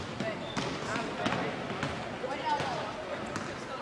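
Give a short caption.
A basketball being dribbled on a hardwood gym floor, bouncing repeatedly, with voices shouting in the gym.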